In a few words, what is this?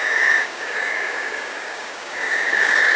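breathing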